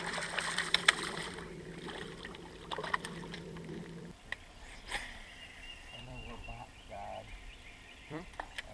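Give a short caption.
Scattered sharp knocks and bumps on a fishing boat.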